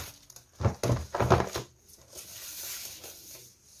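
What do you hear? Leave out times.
Gift-wrapping paper rustling and crinkling in irregular bursts as a wrapped box is handled and its ribbon untied.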